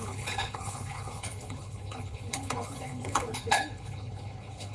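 Metal ladle stirring thick tomato gravy in a stainless steel pot, scraping and clinking irregularly against the pot's sides and bottom, over a steady low hum.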